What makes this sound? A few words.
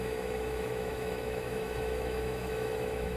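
drone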